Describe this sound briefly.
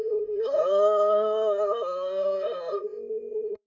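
Conch shells (shankha) blown in long held notes, two at once at different pitches.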